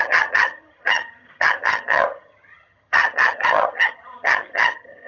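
A dog barking loudly in quick runs of short barks: three in a row, a single bark, three more, then a longer run of about seven.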